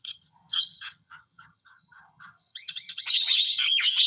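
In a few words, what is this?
myna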